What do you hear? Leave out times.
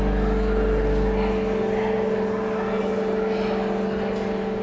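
Pipe organ holding sustained chords.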